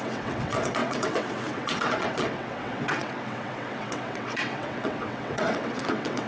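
Irregular sharp clicks and knocks, about ten of them, from a screwdriver and metal parts being handled while working on a microwave's fuse mounting.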